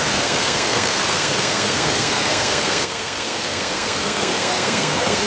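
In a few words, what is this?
hiss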